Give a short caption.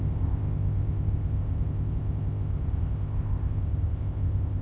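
Royal Enfield Himalayan's single-cylinder engine running through a GPR aftermarket exhaust, heard from the bike while riding at a steady pace with a steady low exhaust note.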